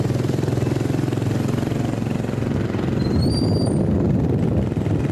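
Motor scooter engine running as it rides slowly, with a fast, even pulsing. A brief high squeal rises about three and a half seconds in.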